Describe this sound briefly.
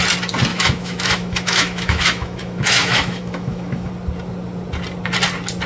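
Silicone spatulas scraping and tapping cookie dough against parchment paper on a baking sheet: irregular soft scrapes and taps, several of them, over a faint steady low hum.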